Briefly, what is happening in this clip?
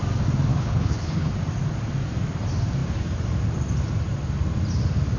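Outdoor background noise.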